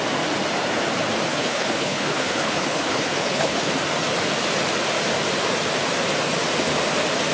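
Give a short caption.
Hot spring water rushing along wooden troughs and cascading into a pool: a steady rushing.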